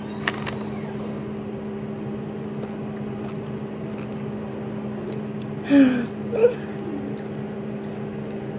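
Steady low electrical-sounding hum in a small room, broken about five and a half seconds in by two brief vocal sounds from a woman.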